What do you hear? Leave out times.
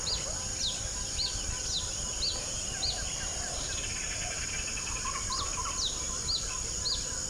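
Steady rain falling on leaves and a plastic basin.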